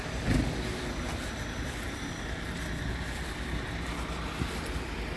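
Scania R580's V8 diesel engine idling steadily, with wind buffeting the microphone and a single thump about half a second in.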